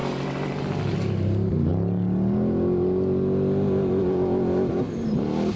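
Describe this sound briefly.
Twin-turbo desert race truck's engine running hard at speed, its pitch rising and falling repeatedly as it revs.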